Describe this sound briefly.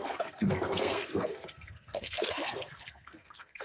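Sea water lapping and splashing against the hull of a small boat, in irregular splashes with a few heavier slaps.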